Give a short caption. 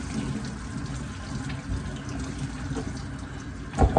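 Kitchen faucet running steadily as water fills the drum magazine of an electric toy water gun.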